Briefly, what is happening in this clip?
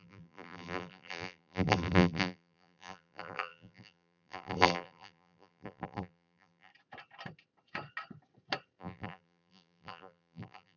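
A kitten brushing and bumping against the camera and its microphone, making a run of knocks, rustles and scrapes.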